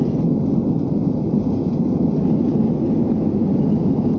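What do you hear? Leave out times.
Cabin noise of a Boeing 737-800 rolling out on the runway just after touchdown.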